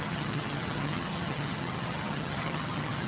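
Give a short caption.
Steady rain with two rolls of thunder.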